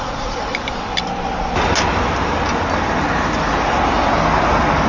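Steady road traffic noise, with a low rumble that grows about one and a half seconds in. A couple of light clicks are heard early on top of it.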